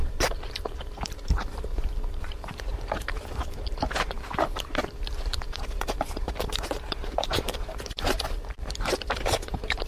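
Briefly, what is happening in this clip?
Close-up eating sounds: a person chewing mouthfuls of soft cream cake, with many small irregular mouth clicks.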